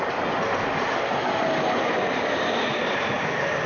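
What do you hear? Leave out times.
Electric commuter train passing close by at a level crossing: a loud, steady rumble and clatter of wheels over the rails. The crossing's warning bell sounds under it.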